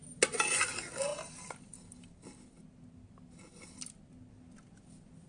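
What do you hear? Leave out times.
Steel ladle stirring thick pork leg curry in a metal pot: scattered clinks and scrapes of metal on metal.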